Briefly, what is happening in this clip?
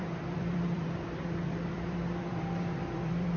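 Bombardier Toronto Rocket subway train standing at the platform with its doors closed, its onboard equipment giving off a steady low hum, with a fainter tone an octave above, over a constant whirring noise.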